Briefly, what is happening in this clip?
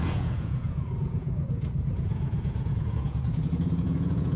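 Suzuki Gixxer 155's single-cylinder engine running as the motorcycle pulls away and rides at low speed, heard from the rider's own bike.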